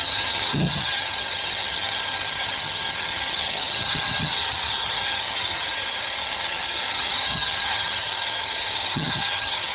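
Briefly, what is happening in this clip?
Handheld hair dryer switched on and blowing steadily, a strong even hiss with occasional brief low bumps.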